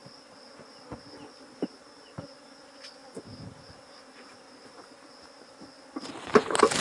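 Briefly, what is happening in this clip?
Agitated honeybees at a disturbed hive: a faint steady buzzing hiss, with a thin high tone held throughout and small scattered clicks.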